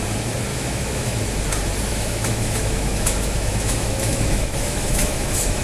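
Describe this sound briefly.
Scania N320 city bus under way, heard from the driver's cab.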